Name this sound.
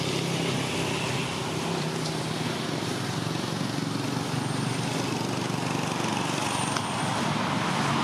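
vehicle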